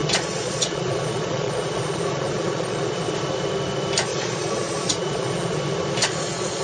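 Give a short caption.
CO2 fractional laser machine running.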